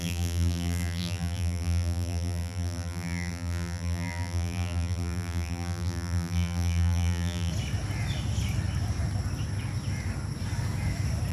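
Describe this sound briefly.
Outdoor background of a steady low rumble.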